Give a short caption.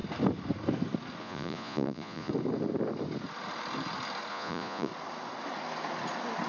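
Class 170 Turbostar diesel multiple unit running as it moves through the station, a steady engine and rail noise.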